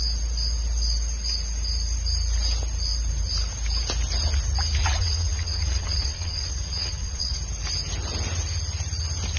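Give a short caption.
Steady, high-pitched chorus of insects with a fast, even pulsing trill, over a low rumble.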